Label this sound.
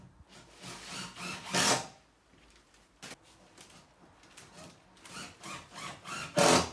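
woodwork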